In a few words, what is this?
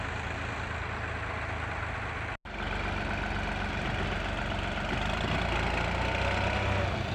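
tractor engine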